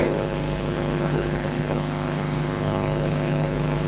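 Steady electrical mains hum with a ladder of overtones, carried through the meeting room's microphone and sound system. A brief faint sound comes just after the start.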